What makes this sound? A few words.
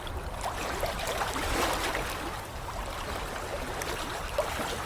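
water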